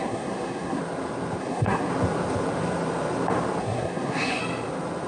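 A cat mewing briefly twice, high-pitched, once at the start and again about four seconds in. Sharp knocks come about one and a half seconds in and about three seconds in; the first is the louder.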